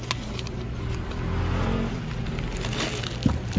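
Groceries handled and packed into a cardboard box by hand: light clicks and rustling, then a plastic-wrapped snack bag crinkling and items knocking into the box near the end. A low rumble swells and fades about halfway through.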